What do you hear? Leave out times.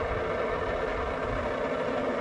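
Pressure washer motor running steadily with water spraying.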